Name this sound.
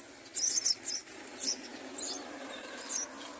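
nestling bird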